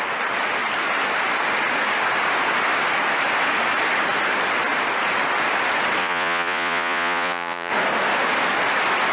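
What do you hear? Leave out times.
Concert hall audience applauding.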